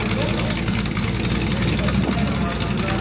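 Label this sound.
V8 engine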